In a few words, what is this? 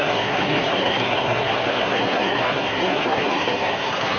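stream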